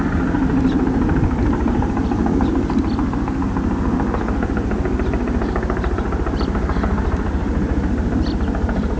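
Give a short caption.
Bell 206 JetRanger helicopter flying low, its two-bladed main rotor beating rapidly over the turbine engine's steady running.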